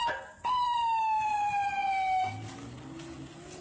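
A siren sounding briefly and loudly: a short rising whoop, then a longer tone that falls slowly in pitch for about two seconds before cutting to a quieter, lower drone.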